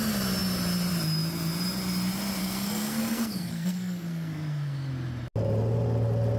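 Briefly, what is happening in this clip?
A pulling tractor's engine runs hard under load down the pull track.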